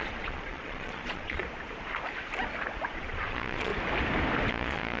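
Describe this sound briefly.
Sea kayak being paddled on calm water: paddle blades dipping and dripping, with small splashes and water lapping against the hull, in a steady run of little splashes and drips.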